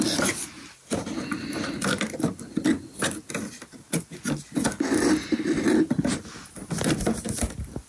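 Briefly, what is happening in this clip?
Bent lead came of a dolls house window being pried and pulled out of its wooden frame by hand and with a small metal tool: irregular scraping and rubbing broken by sharp little clicks.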